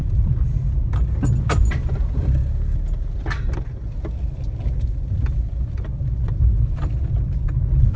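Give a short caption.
A car driving slowly over a gravel lane and a concrete driveway, heard from inside the cabin: a steady low rumble of engine and tyres, with scattered small clicks and rattles.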